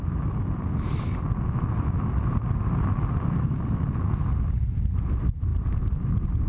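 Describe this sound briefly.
Wind rushing over the microphone of a camera on a paraglider in flight: a loud, steady low rumble.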